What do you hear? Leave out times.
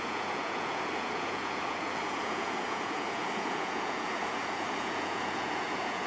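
Creek rapids rushing steadily over rocks, a constant, even roar of white water.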